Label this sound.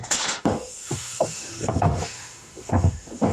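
footsteps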